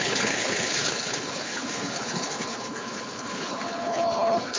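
JCB 3DX backhoe loader's diesel engine running hard with a fast, even rattle, and a steady whine that wavers as the backhoe arm swings a bucket of soil over the trolley. A sharp knock near the end.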